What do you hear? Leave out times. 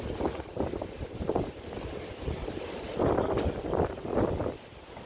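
Wind buffeting the microphone in a steady, uneven rumble, with indistinct voices talking in the background at times.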